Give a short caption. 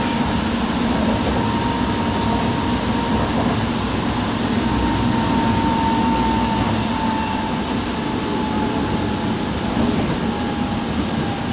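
Kobe Municipal Subway Series 1000 train running, heard from inside the car: steady rumble and rail noise under a clear motor whine.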